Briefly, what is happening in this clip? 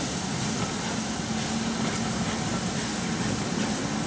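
Rebuilt Bulleid West Country class 4-6-2 steam locomotive pulling its train away, with a steady hiss of steam from around its cylinders as the coaches roll by.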